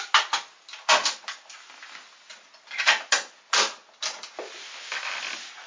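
Sharp, irregular plastic clicks and clatter from a portable cassette recorder and tape being handled: a cassette loaded and the recorder's keys pressed. Softer rustling follows for the last couple of seconds.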